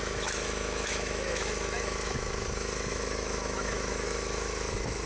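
A fishing boat's engine running steadily, a constant even hum.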